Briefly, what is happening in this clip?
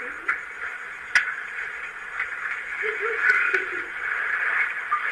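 A roomful of students talking and laughing in low voices, no single voice standing out, recorded thin through a phone, with a few sharp knocks.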